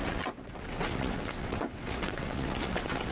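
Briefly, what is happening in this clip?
Rain and gusty wind in a thunderstorm, with frequent sharp taps of drops striking the microphone.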